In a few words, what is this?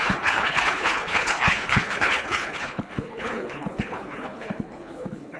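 applause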